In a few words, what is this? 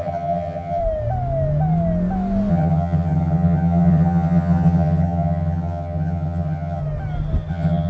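ambulance siren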